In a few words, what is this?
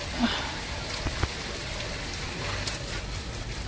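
water spray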